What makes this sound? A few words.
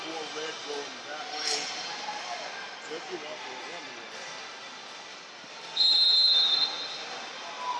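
whistle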